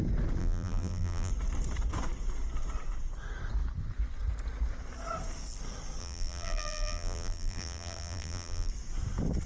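Mountain bike descending a loose gravel and dirt trail at speed: a steady rumble of wind buffeting the camera microphone, with tyres crunching over stones and the bike rattling over bumps. A brief pitched hoot sounds about six seconds in.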